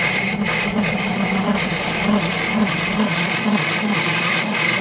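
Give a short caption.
Sherline mini lathe running with a 29/64-inch finishing drill cutting into the spinning part: a loud, steady, chattering drone.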